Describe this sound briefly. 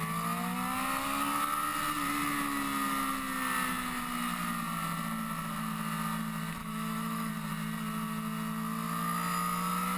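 Honda CBR1000RR sportbike's inline-four engine at speed on a race track, heard from onboard with wind rush over the bike. The engine note climbs and drops several times as the throttle is opened and rolled off through the corners.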